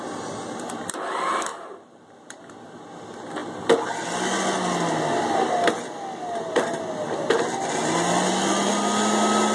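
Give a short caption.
Discovery II upright vacuum cleaner motor with motor trouble.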